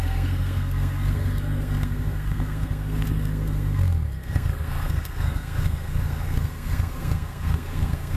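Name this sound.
car engine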